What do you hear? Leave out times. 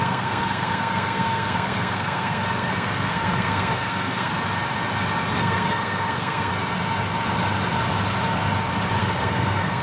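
BNSF freight diesel locomotives running under power alongside: a steady low engine drone with a constant whine above it. Road and wind noise from the pacing vehicle is mixed in.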